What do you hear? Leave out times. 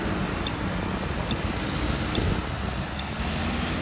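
City street traffic.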